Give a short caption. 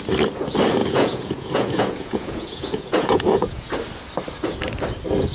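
Irregular clinks and knocks of truck air-compressor parts being handled and fitted together by hand during a rebuild.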